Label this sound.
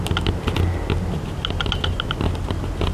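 insect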